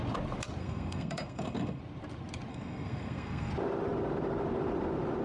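A few sharp clicks and knocks as a pickup's diesel fuel cap is handled, over a rumble. About three and a half seconds in, the steady road drone of the truck driving on the highway, heard inside the cab, with a steady hum.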